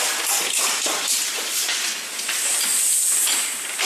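Footsteps on a hard floor: a run of quick, uneven taps and knocks as someone walks away, with a brief hiss a few seconds in.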